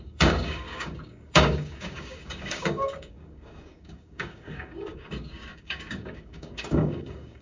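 A glass cabinet shelf with a grow-light strip on it being wrestled into place, knocking against the cabinet frame: a few sharp knocks with softer rattling and scraping between them.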